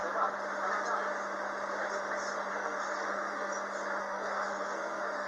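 Steady interior hum of a Queensland Rail electric multiple unit carriage: a constant low tone under an even hiss.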